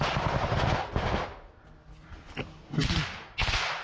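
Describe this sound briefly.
Rifle and machine-gun fire in a close firefight.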